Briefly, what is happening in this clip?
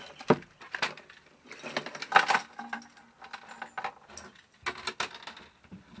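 Irregular metallic clinking and rattling of fishing hooks and lures being handled, mixed with a set of keys jangling.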